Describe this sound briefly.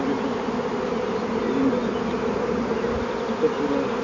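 Steady hum of many honey bees flying around an open hive whose comb frames are being lifted out for inspection.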